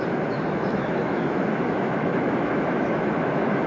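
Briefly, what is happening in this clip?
Birds chirping faintly in quiet woods.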